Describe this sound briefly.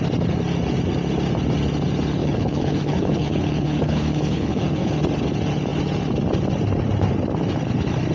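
Motorcycle engine running steadily under way, with wind noise on the microphone.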